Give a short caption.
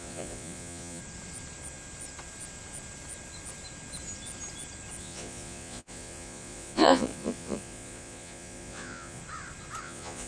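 A bird calling.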